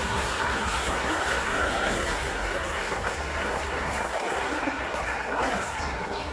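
A brook swollen after rain, running fast: a steady rush of water.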